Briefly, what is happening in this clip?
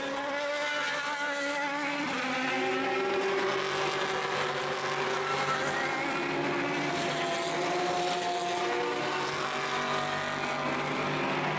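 Several endurance race cars' engines running hard, out of sight. Their overlapping pitches keep rising and falling as the cars accelerate and lift through the corners.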